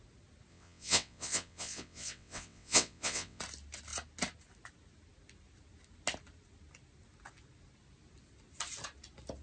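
A deck of oracle cards being shuffled and handled by hand. There is a run of quick, light card snaps for about three seconds, a single click a couple of seconds later, and a short rustle of cards near the end.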